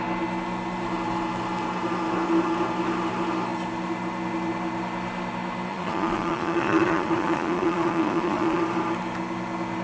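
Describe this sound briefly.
Drill press motor running steadily while a Silver & Deming reduced-shank drill bit cuts through a metal plate, enlarging a hole toward 5/8 inch. The cutting tone comes and goes several times as the feed is applied and eased off.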